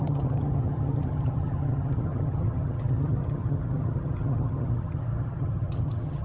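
Cabin sound of a 2020 Ford Expedition's 3.5-litre twin-turbo V6 and tyres at about 60 mph, a steady low drone as the engine eases off after a full-throttle run, dropping slightly in pitch near the end.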